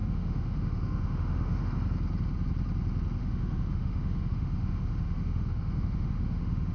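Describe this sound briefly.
BMW R1250 GS Adventure's boxer twin running at low road speed, a steady low rumble heard from the rider's seat.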